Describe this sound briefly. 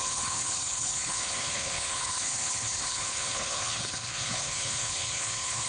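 Electric drill boring holes into the old wooden handle wedged in a sledgehammer head's eye, to drill the handle out.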